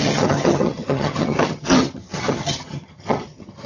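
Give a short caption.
Packaging being handled: a molded packing insert and the cardboard shipping box rustling, scraping and knocking as the insert is lifted out and hands reach into the box. The noise comes in irregular strokes.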